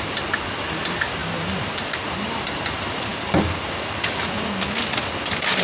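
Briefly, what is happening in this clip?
Scattered light clicks and ticks, like small objects being handled.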